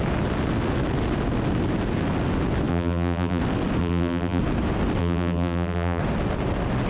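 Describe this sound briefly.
Freefall wind rushing over a helmet camera's microphone, a loud steady rush of air.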